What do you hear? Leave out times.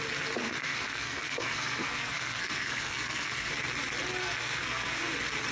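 Sliced zucchini and yellow squash sizzling steadily in a hot frying pan.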